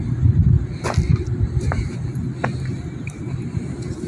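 Light footsteps on pavement, three sharp steps under an irregular low rumble.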